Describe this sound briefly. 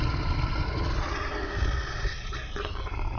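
Brown bears growling as they wrestle and spar, a continuous rough, deep growl.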